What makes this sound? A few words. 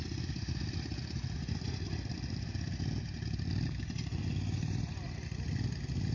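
lawn mower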